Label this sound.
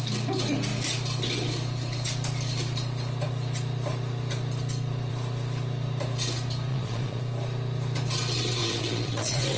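food processor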